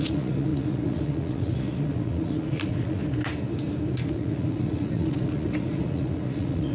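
Steady low hum throughout, with a handful of short clicks and taps from tweezers and paper as a small sticker is lined up and pressed onto a planner page.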